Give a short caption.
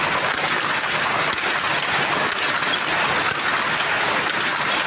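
Weaving looms clattering together in a sari-weaving shed: a loud, steady, dense rattle of rapid clacks with no pauses.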